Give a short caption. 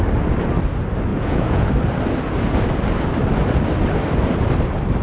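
Wind buffeting the microphone of a helmet-mounted camera on a moving bicycle: a loud, steady rushing noise.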